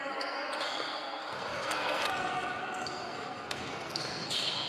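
Live sound of an indoor basketball game: sneakers squeaking on the wooden court and a ball bouncing, with voices echoing in the hall.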